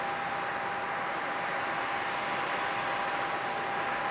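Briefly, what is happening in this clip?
Distant Boeing 757-200 jet engines running on the runway as the airliner lines up for takeoff: a steady rumble with a steady whine over it.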